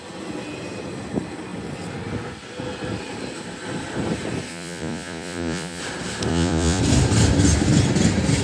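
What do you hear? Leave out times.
Autorack freight cars rolling past close by.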